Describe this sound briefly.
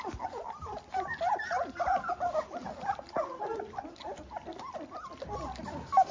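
A litter of 18-day-old Dalmatian puppies whining and squeaking nonstop, many short high cries overlapping one another. The puppies are still loud and unsettled in a new pen they have just been moved into.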